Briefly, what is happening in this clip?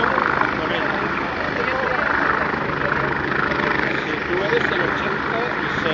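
AgustaWestland AW109 air ambulance helicopter, its rotor and twin turbine engines running steadily with slow swells as it hovers in and lands.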